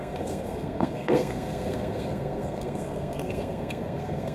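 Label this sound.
cutlery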